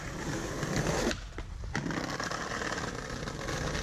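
Skateboard wheels rolling over rough pavement, a steady gritty rumble, with two sharp clacks about a second apart near the start.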